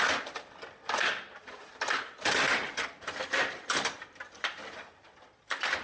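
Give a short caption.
Stiga Play Off table hockey game in play: rods rattling and plastic players and puck clacking in quick irregular runs.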